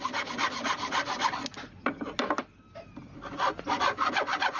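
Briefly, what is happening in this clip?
Hand frame saw cutting across a clamped stack of wooden boards.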